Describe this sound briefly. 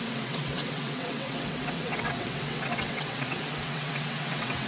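Steady background hiss and low hum picked up by a computer microphone, with a few short sharp computer mouse clicks.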